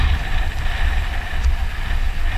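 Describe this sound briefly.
Wind buffeting the microphone of a camera on a moving mountain bike, a steady low rumble with the tyres rolling over a dirt trail, and a few sharp clicks from the bike jolting over the ground.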